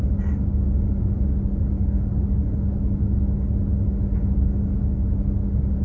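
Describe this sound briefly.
Steady low drone and hum of a container ship's engine and machinery while underway, with no change in speed or load.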